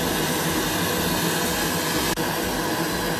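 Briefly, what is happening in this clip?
Butane torch flame burning with a steady, constant rushing hiss as it heats the steel head of an adze hammer before quenching to harden it.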